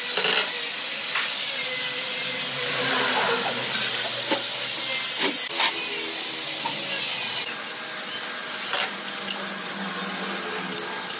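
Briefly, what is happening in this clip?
Hardware being fitted to a wooden cradle.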